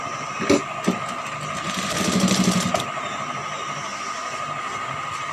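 Industrial sewing machine stitching a short seam through satin fabric, running for about a second about one and a half seconds in, with a couple of light clicks before it and a steady high hum throughout.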